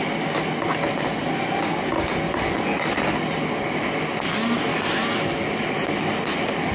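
Cup noodles being eaten with wooden chopsticks: scattered sharp clicks and taps from the chopsticks in the paper cup and from chewing, and a short noisy slurp about four and a half seconds in, over a steady low hiss.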